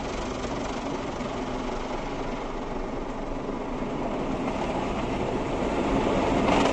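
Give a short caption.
Automatic car wash heard from inside the car's cabin: rotating brushes and water spray working over the body and windows, a steady mechanical rumble.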